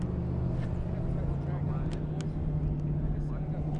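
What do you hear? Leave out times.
A steady low motor drone with a few faint short clicks through it.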